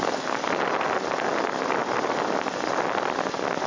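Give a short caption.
Small motorcycle engine running while riding a rough dirt track, its pitch rising and falling with the throttle.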